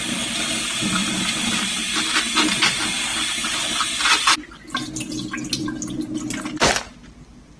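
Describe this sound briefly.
Tap water running steadily into a stainless steel kitchen sink while fresh ears of corn are rinsed and husked under it, with a few sharp snaps from the husks being pulled off.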